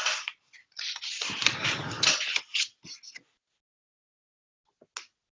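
Marker pen scratching across paper in a run of short strokes as an answer is written out and boxed.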